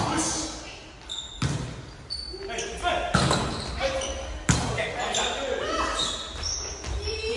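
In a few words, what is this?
volleyball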